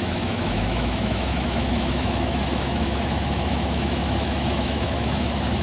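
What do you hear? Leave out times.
Grain dryer and augers running at a farm grain-handling site.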